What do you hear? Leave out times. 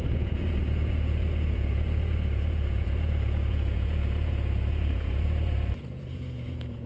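Yamaha FJR1300 motorcycle's inline-four engine running while riding, heard from a handlebar-mounted camera.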